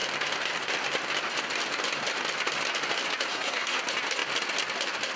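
A crowd of spectators beating inflatable cheer sticks together, a loud, dense, rapid clatter of hollow claps that breaks out suddenly.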